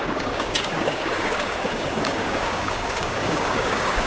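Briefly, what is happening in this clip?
Shallow surf lapping and sloshing around someone wading through ankle-deep Gulf water, with scattered small splashes.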